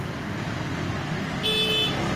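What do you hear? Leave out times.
Steady road traffic with the engines of passing vehicles.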